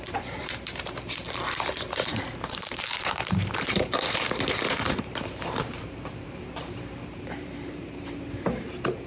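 Wrapper of a Topps Heritage trading card pack crinkling and tearing as it is opened by hand. The dense crackle lasts about five seconds and is loudest near the middle, then dies down to a few faint rustles.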